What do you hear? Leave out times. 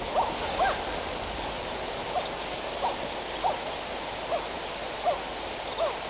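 Birds calling in the bush.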